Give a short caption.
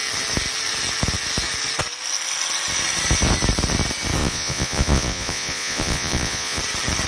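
Angle grinder with a thin 107 x 1.2 mm abrasive metal cutting wheel cutting through a 16 mm solid stainless steel rod. The motor whines steadily while the wheel grinds into the steel with a harsh rasp.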